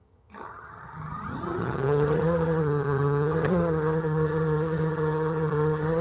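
The brushless motors and propellers of a HobbyKing FPV250 quadcopter spin up from rest about half a second in: a loud whine rising in pitch that settles into a steady buzzing drone as the quad lifts off, heard close up from its onboard camera. A single sharp click about three and a half seconds in.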